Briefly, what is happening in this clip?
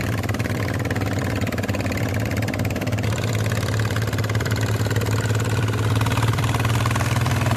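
Single-cylinder diesel engine of a walking tractor running steadily while working a flooded paddy.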